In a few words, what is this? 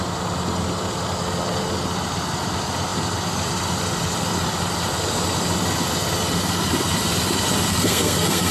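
train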